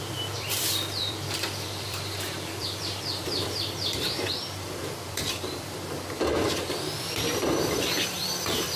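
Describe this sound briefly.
A metal ladle stirring and scraping sauce in an aluminium wok.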